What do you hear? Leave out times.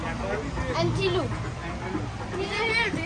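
Children's voices talking and calling, not clearly worded, over a low steady background hum.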